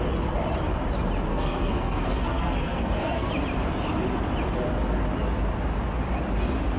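Steady low rumble of an XPT's diesel power car running in the distance, with birds chirping over it, mostly in the first half.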